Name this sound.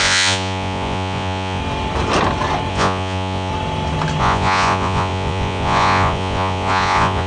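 roller bender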